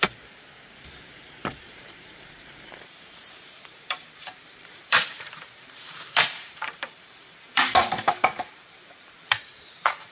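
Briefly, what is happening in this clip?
Bamboo poles knocking and clacking against each other as they are handled and set up: irregular sharp knocks.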